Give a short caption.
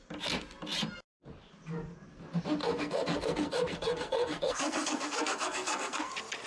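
Hand file scraping the edges of a black plastic GoPro mount, trimming it to shape.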